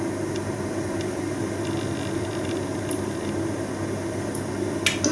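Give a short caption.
A man tasting a mouthful of beer, making a few faint lip smacks and mouth clicks over a low room hum.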